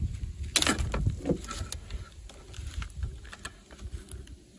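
Plastic clicks and light rattling from an MC4 solar cable connector being turned in plastic MC4 spanner wrenches as its cable nut is screwed down. The sharpest clicks come about a second in, over a low rumble.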